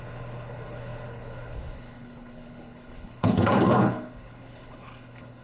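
A single loud knock and clatter of kitchenware lasting under a second, about three seconds in, over a steady low hum.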